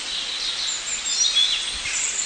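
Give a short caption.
Small birds chirping faintly, a continual stream of short, irregular high calls over a steady background hiss.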